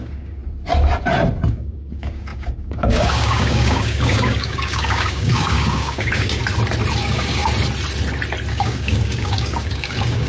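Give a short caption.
A kitchen knife cutting into a bigeye fish on a plastic cutting board, making irregular sharp knocks and scrapes with quiet gaps between them.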